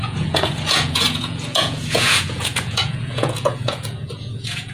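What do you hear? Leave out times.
Steel tire iron clinking and scraping against a spoked motorcycle wheel rim as the tyre bead is levered over it: a string of sharp metallic clicks and knocks.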